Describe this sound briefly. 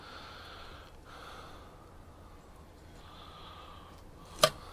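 Fillet knife sawing through a black crappie on a glass cutting board.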